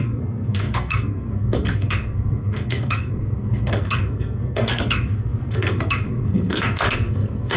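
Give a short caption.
Metronome ticking a steady beat.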